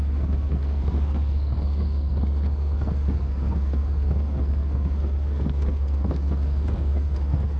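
Heavy rain pattering on a car's windshield and roof, heard from inside the cabin as many scattered ticks over a steady low rumble.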